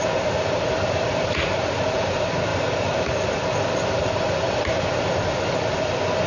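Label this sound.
knife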